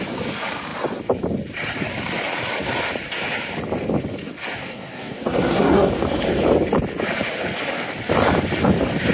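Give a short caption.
Wind buffeting the microphone, mixed with the hiss and scrape of sliding down wind-packed snow.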